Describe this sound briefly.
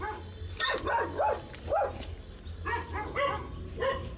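A dog barking repeatedly.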